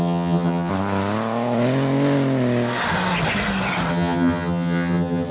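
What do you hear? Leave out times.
Rally car engine at full revs, its pitch climbing and dropping again and again through gear changes and lifts. There are two short stretches of hiss and a few sharp cracks in between.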